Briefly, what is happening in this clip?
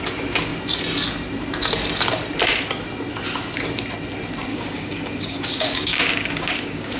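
Dry kibble rattling and clinking in a stainless steel bowl as a raccoon eats from it, in several short bursts of clatter and scraping.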